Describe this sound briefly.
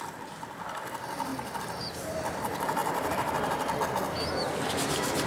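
Toothbrush bristles scrubbing an RTX 3060 Ti's GPU die and circuit board wet with isopropyl alcohol, to loosen old thermal paste.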